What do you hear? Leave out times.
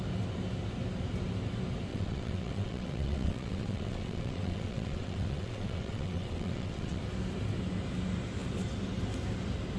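Steady cabin noise of an Embraer E190 taxiing, heard from inside the cabin: a low rumble from its GE CF34-10E turbofans at taxi power, with a few faint steady tones over it.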